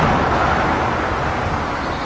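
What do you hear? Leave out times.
Two vehicles passing on a road one after the other. Each swells up and fades away.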